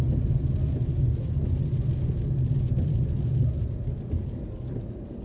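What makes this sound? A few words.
car interior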